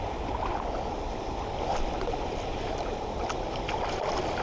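Hooked trout splashing at the surface as it is drawn into a landing net: a few short splashes about two seconds in and again near the end.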